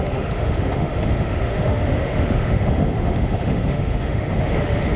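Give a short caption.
Honda CRF250L dual-sport motorcycle's single-cylinder engine running steadily at low speed over a rough, rocky dirt track, heard from the rider's helmet-mounted camera.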